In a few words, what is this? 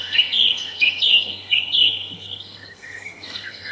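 songbird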